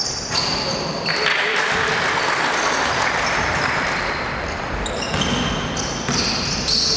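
Indoor basketball game sounds: sneakers squeaking on the court floor, the ball bouncing, and voices from players and spectators echoing in the hall.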